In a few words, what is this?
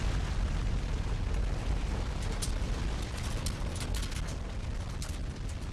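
earthquake rumble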